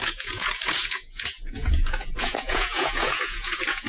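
Wax-coated paper snack box being handled and opened: a quick run of crinkling, rustling and tearing.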